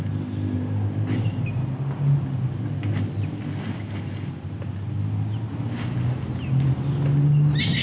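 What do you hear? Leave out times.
Insects chirping steadily in the undergrowth, with faint scattered rustles and clicks as a plastic sack is handled.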